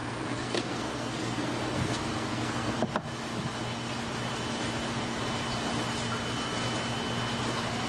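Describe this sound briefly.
Steady electric machine hum with a few sharp knocks.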